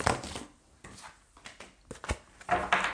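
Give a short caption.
Tarot cards being shuffled and handled in the hands: quick clicks and rustles of card stock, with a card drawn from the deck and laid on the table.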